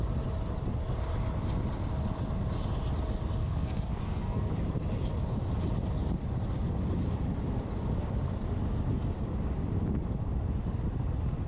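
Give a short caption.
Passenger train running on Indian Railways track, heard from on board: a steady rumble with rail clatter.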